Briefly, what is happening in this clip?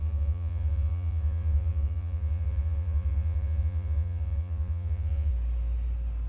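MB-trac 1300's six-cylinder turbo diesel engine running steadily, heard from inside the cab as a deep rumble.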